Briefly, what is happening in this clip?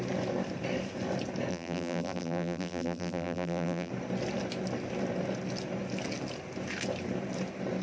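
A hand squishing and mixing raw prawns with chili powder and ginger-garlic paste in a steel plate: wet squelches and light irregular clicks and scrapes against the steel, over a steady hum.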